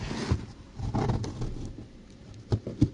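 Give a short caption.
Hands opening a taped cardboard carton: irregular scraping, rustling and knocks of the cardboard.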